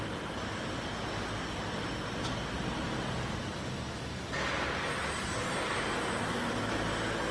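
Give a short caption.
Profile sanding machine running steadily as door panels are fed through on its conveyor, a continuous noise of motors and sanding strips.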